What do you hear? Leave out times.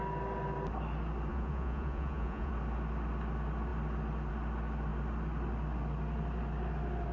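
Can-crushing press machine running with a steady motor hum and a few fixed tones.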